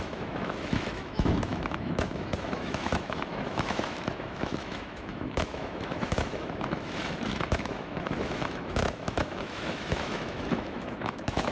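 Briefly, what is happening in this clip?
Fireworks and firecrackers going off in many places at once: a dense, unbroken barrage of bangs and crackles with no let-up.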